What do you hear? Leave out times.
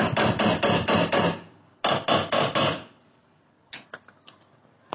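Rapid hammer tapping on a jammed brake drum held under tension by a bearing puller.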